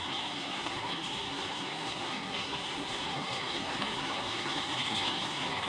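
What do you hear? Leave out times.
A few light clinks of metal bars in a ceramic crucible.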